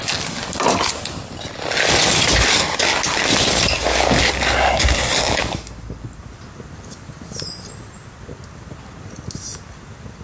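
Plastic food packaging rustling and crinkling as it is handled, with light clicks and knocks of utensils and dishes. About five and a half seconds in it drops to quiet forest air, and a bird gives a few short high chirps.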